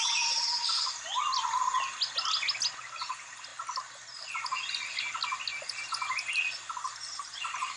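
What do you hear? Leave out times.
Several songbirds chirping and trilling in conifer forest over a steady rush of running water.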